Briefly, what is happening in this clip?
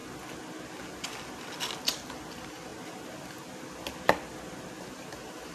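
A person eating French fries: faint chewing and mouth sounds, with a few short, sharp clicks and taps from handling the fries and a small sauce cup.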